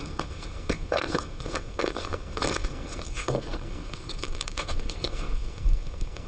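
Handling of spice containers over a plastic bowl: crushed red pepper flakes shaken from a small glass jar, and spice containers set down and picked up on a wooden board, a scatter of small clicks, taps and short rustles.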